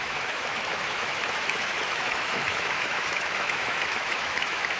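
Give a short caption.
Audience applauding steadily throughout.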